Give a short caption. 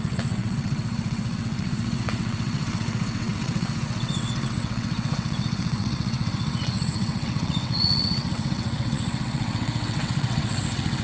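A steady low drone like a running motor, with a few short, high bird chirps.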